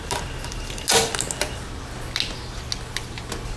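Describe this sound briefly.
Scattered clicks and light knocks from a Camp Chef Deluxe Outdoor Camp Oven being handled as its door is opened and the contents are moved.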